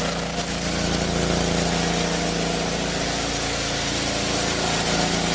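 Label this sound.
garden tractor engine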